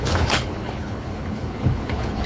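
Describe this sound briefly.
Floodwater sloshing and splashing, with a steady rush of water underneath and many short splashes and knocks.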